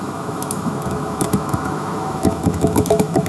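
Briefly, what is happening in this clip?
Computer keyboard being typed on.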